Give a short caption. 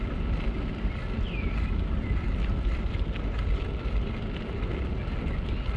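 Bicycle tyres crunching steadily over a loose gravel path, with wind buffeting the microphone.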